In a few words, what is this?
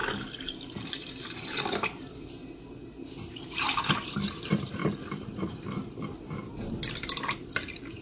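liquid pouring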